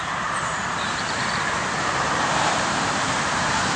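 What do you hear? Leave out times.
SR Lord Nelson class steam locomotive No. 850 working a train of coaches.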